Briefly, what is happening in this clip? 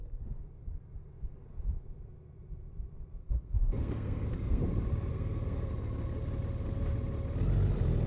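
Honda Gold Wing motorcycle.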